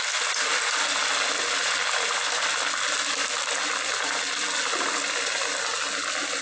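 Potato pinwheel samosas deep-frying in hot oil: a steady sizzle sprinkled with tiny crackling pops, slowly growing quieter.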